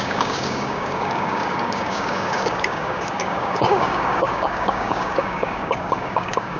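A person chewing a mouthful of cheesesteak: a run of short, wet lip-smacking clicks, a few a second, starting about three and a half seconds in, over a steady low hum of a car cabin.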